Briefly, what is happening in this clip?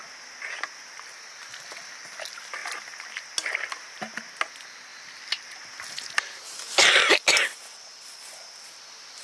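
Scattered clinks and knocks of cooking work.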